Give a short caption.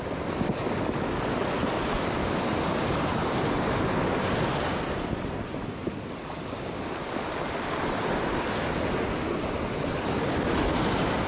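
Ocean surf breaking and washing up a stony beach, a continuous rushing that swells and ebbs as each wave comes in.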